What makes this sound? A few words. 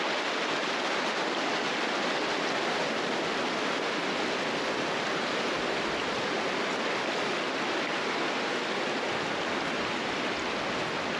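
creek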